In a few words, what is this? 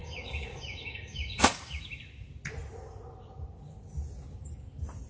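compound bow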